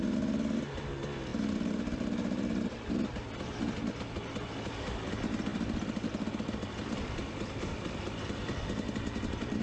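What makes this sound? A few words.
dirt bike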